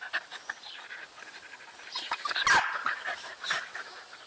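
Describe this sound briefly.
Dogs panting hard while playing rough, close up.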